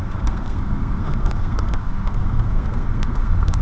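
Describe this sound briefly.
Stylus writing on a tablet screen: a scatter of light, irregular ticks and taps over a steady low hum.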